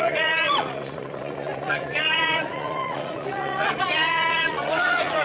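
Several voices shouting and crying out over one another during a scuffle, with three loud high-pitched cries: near the start, about one and a half seconds in and about three and a half seconds in. A steady low hum runs underneath.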